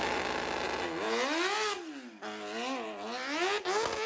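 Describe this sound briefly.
A motorcycle engine on a drag strip revving hard.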